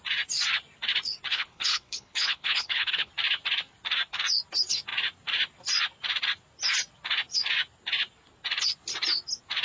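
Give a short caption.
Nestling songbirds begging in the nest.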